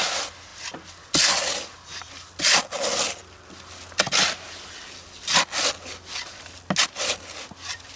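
Shovel scraping and scooping through a wet concrete mix of cement, sand and gravel in a wheelbarrow, a gritty scrape every second or so with smaller scrapes between.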